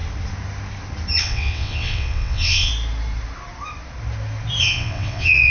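Hill myna giving about four short, shrill calls a second or so apart, the last the loudest, near the end.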